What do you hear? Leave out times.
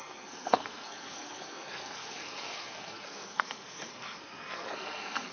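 Insects droning in a steady high-pitched tone.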